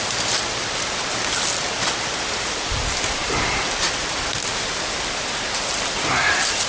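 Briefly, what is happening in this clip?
Hand digging in dry soil with a small blade and bare hands.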